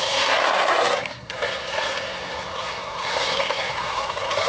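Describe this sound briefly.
1:16-scale RC monster truck with a 390 brushed electric motor running on asphalt, its motor and gear whine mixed with tyre noise.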